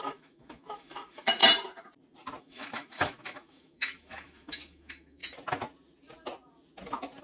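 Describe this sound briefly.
Kitchen utensils, plastic containers and lids being picked up and set down on a countertop.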